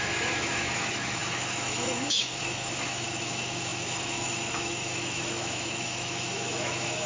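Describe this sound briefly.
Electric spindle-sanding machine running steadily, its abrasive wheels rubbing along a rotating turned wooden spindle over a constant motor hum. Three short sharp knocks stand out.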